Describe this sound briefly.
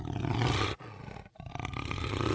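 Jaguar calling in a long run of roars and grunts, one call after another, broken by several sudden cuts to silence where recordings are spliced together.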